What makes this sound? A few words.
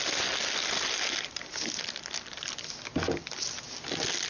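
plastic bag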